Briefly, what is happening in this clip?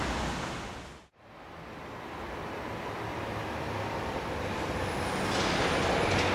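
Steady rushing outdoor noise with a low rumble.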